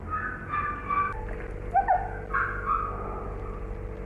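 A puppy whining in short, high-pitched calls, with a louder yelp about two seconds in, as it begs for play.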